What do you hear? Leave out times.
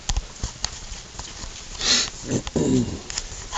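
Handling noise as the camera is picked up and moved.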